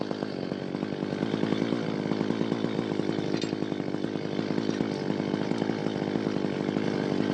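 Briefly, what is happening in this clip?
Two-stroke chainsaw cutting through a conifer trunk under load, making the felling cut behind the notch.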